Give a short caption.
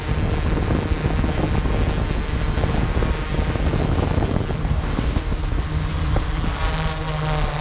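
Quadcopter drone's motors and propellers buzzing steadily, with wind rushing on the microphone.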